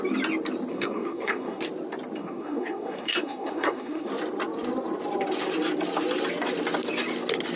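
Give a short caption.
Scattered light clicks, taps and knocks at irregular moments, the sound of household objects being handled and set down while cleaning, over a faint steady hum.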